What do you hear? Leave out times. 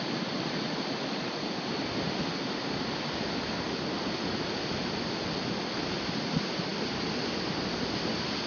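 Tall waterfall plunging into its plunge pool: a loud, steady rush of falling water, with a brief dip in level late on.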